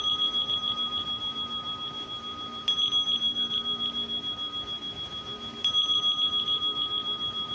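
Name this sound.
bell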